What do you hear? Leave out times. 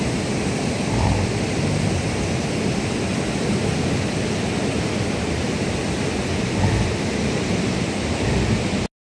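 Steady rushing of a mountain stream close by, with occasional low rumbles.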